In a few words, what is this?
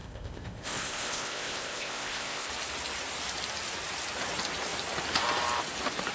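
rain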